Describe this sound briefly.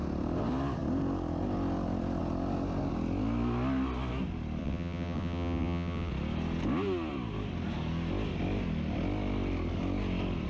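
Dirt bike engine heard close on board, revving up and down constantly with the throttle as the bike is ridden hard off-road.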